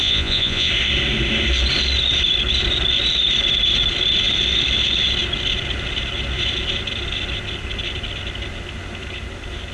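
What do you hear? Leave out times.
Motorcycle running along a mountain road, heard from an on-board camera.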